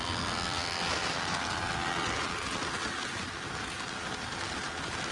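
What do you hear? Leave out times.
Motorcycle engine running at speed under a heavy rush of wind noise.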